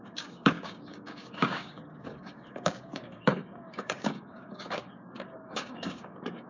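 Basketball dribbled on a hard court: a series of sharp bounces at irregular spacing, roughly one or two a second, the loudest a little over half a second in.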